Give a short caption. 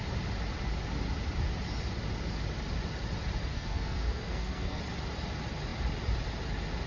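Light truck's engine running at low speed, a steady low rumble as the truck idles and creeps forward.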